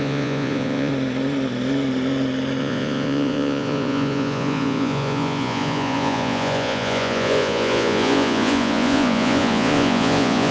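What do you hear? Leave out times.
Modified diesel semi truck engine working hard under load on a sled pull.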